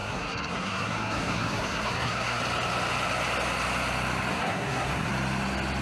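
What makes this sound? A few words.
diesel engine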